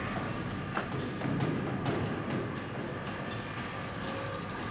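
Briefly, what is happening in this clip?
Workshop machine tools running, a lathe among them: a steady mechanical whirr and clatter.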